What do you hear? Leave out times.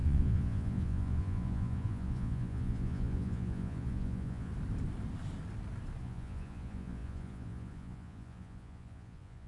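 Thunder rumbling.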